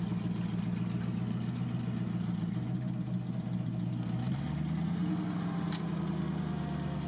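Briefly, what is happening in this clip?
GAZ-66 truck's engine running steadily at low revs as the truck crawls through deep mud.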